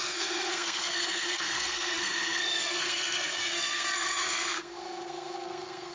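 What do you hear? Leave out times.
Benchtop band saw ripping a straight cut along an oak board: a steady motor-and-blade hum, with a loud rasping hiss each time the blade is in the wood. The cutting comes in several spells, dropping back to the saw's running hum between them as the board is repositioned.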